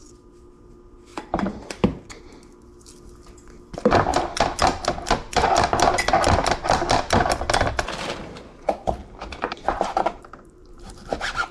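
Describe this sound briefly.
Kitchen cooking sounds: scattered clatters, knocks and thunks of pans, dishes and utensils over a steady hum.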